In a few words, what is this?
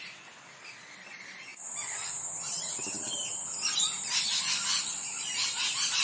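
parrot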